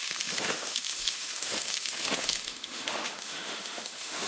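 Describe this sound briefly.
Boots crunching and scraping on loose shale scree in quick, continuous footsteps, with small stones rattling underfoot.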